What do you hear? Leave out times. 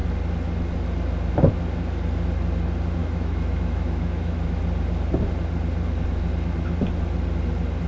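A steady low rumble with a faint hum, and a few brief thumps.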